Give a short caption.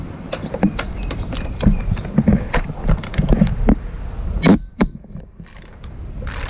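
Hand ratchet and metal tools clicking and clinking in irregular bursts as bolts on a motorcycle's front fork are worked loose.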